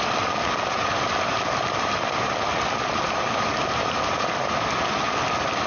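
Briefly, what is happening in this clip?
Water boiling steadily over a burning gas flame, an even, unbroken bubbling with fine ticks all through.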